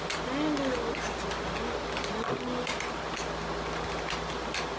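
A steady low hum with about eight scattered sharp clicks and taps, the loudest about two and a half seconds in. A short faint rising-and-falling tone comes just under a second in.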